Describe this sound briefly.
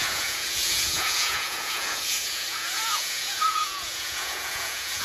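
K-9 II high-velocity dog dryer running with both motors on and the nozzle fitted, blowing a steady rush of air.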